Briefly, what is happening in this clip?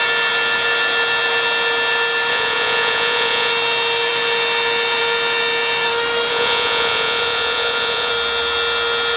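Parkside PRSA 20-Li A1 cordless rotary drywall cutter running steadily at about 30,000 rpm, its 1/8-inch bit routing a curved cut through plasterboard: a steady high whine with a dust-extraction vacuum drawing through the hose clamped to the tool.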